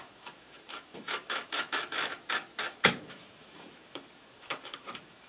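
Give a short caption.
Knife blade cutting leather along a metal ruler on a wooden board.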